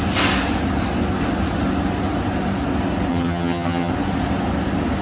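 Steady low hum and rumble of indoor air-conditioning and ventilation, with a brief soft hiss about half a second in.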